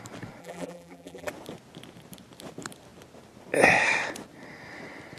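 Small scattered clicks and handling noise as fingers work the plastic hand of a Hasbro Indiana Jones action figure around its tiny lantern accessory. A short, louder burst of noise comes about three and a half seconds in.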